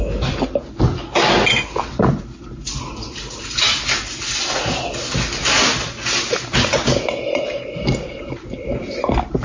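A child eating raw vegetables close to the microphone, in irregular bursts of crunching and chewing. The loudest crunches come about a second in.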